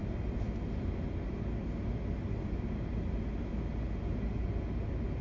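Steady low rumble with an even hiss, the machinery drone of a 1,000-foot lake freighter underway heard inside its wheelhouse.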